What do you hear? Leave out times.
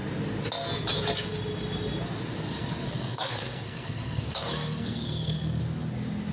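Small steel motorcycle engine parts (rocker arms and a camshaft) clinking and scraping against a steel bowl as they are washed by hand in petrol: separate sharp clinks.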